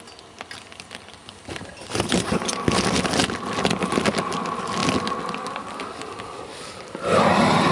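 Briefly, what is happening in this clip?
Backpack propane flame weeder burning weeds. First comes irregular crackling and clicking.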